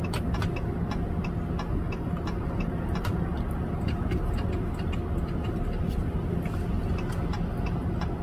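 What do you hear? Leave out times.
Pickup truck engine idling, heard from inside the cab.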